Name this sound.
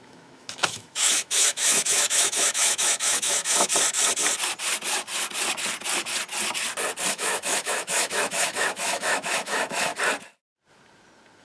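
sanding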